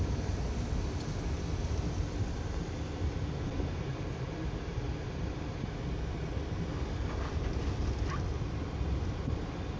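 Steady cabin noise of a BMW car driving slowly, a low rumble from engine and tyres heard from inside. A single short click about nine and a half seconds in.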